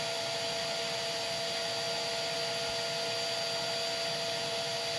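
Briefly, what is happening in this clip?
Shark Multivac NH15 vacuum running steadily with a motor whine and rushing air at the hose.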